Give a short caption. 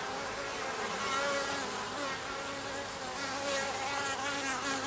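Honeybees buzzing around an opened hive: a steady hum made of several wavering tones as bees fly close by.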